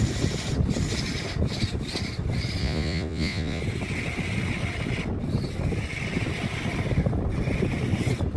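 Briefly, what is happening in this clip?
A woodworking tool rubbing and rasping against wood in irregular strokes, over the steady noise of a running machine.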